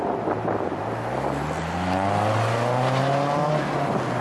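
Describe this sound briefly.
Car engines accelerating hard.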